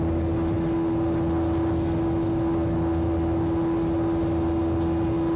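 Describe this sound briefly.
Cabin noise of a Boeing 737-800 climbing after takeoff: its CFM56 jet engines running at climb thrust, a loud steady drone with one strong constant hum over a low rumble.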